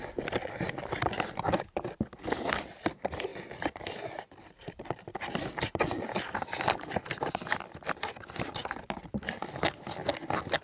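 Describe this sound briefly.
Long spoon stirring a rehydrating freeze-dried meal inside its pouch: the packet crinkles steadily, with irregular scrapes and clicks as the spoon works through the food.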